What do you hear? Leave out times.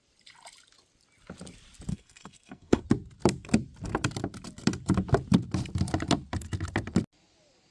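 Handling noise on the camera: a dense run of knocks, rubbing and rustling with a low rumble as the camera is moved.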